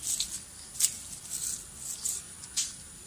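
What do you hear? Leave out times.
Kittens moving about.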